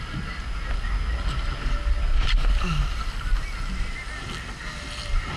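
Small boat's motor running under way, with wind buffeting the microphone and water rushing along the hull; two sharp knocks, one about two and a half seconds in and one near the end.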